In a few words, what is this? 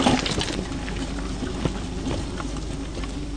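rain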